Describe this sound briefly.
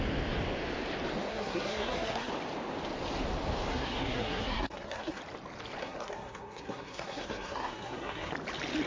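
Seawater splashing and rushing past a surfboard-mounted action camera, with wind on the microphone.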